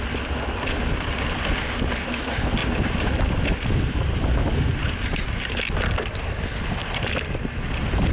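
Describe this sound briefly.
Mountain bike being ridden over a dirt trail: a constant low buffeting of wind on the microphone, with frequent short rattles and knocks from the bike over bumps.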